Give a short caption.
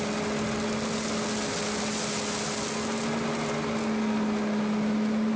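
Fendt 720 Vario tractor driving a Herder flail mower and suction combination as it mows a ditch bank: a steady mechanical drone with a held tone running through it. Surges of hiss rise and fall a few times.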